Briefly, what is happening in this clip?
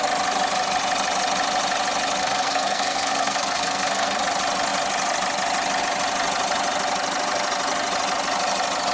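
Ford Figo's 1.4 TDCi diesel engine idling steadily, heard up close at its open oil filler neck, on an engine the owner suspects of blow-by from worn piston rings or a worn injector seal.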